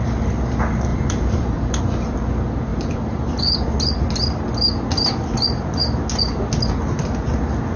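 Small hand-tool work on a hand grinder, screwing the new power cord's wires into their terminals: scattered light clicks and ticks. About three seconds in comes a run of about ten short, high chirps, evenly spaced at about three a second, over a steady low hum.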